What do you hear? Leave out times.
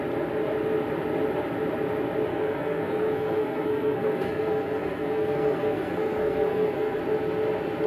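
Steady drone of a diesel railcar idling, heard from its rear cab.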